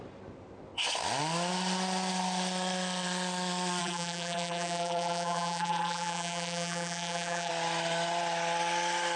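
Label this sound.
air cleaning gun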